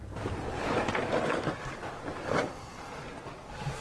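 Irregular rustling and scraping of a person moving through a narrow rock crawl space, clothing brushing and hands and feet shifting on stone, with a few light knocks.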